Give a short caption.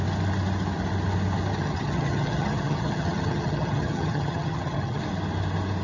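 Kubota DC-70 Plus rice combine harvester running steadily while cutting and threshing: the diesel engine and machinery keep up a constant drone with an even, low throb.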